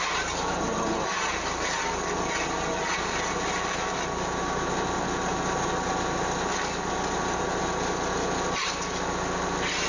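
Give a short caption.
Engine-driven grass chopper (forage chopper), its diesel engine running at steady speed while a mix of grass and leafy browse is fed in and chopped, giving a run of irregular crunches and rattles over the engine's hum.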